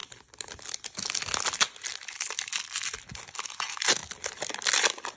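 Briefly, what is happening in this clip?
Foil wrapper of a Pokémon trading card booster pack being torn open and crinkled in the hands.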